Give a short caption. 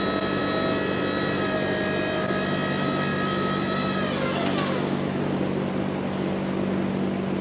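Upright aerial work-platform lift's electric drive motor whining steadily as the platform rises.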